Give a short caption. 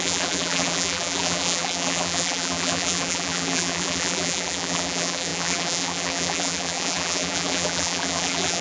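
Rotary (turntable-type) egg-breaking machine running: a steady mechanical hiss with dense fast ticking from its moving parts.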